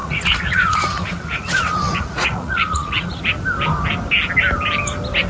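Birds calling in the hills: one repeats a short falling note about once a second, over quicker, higher chirps.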